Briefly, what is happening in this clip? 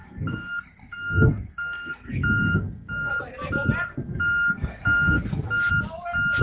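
Backhoe loader's reversing alarm beeping steadily as the machine backs up, over a loud, uneven low rumble.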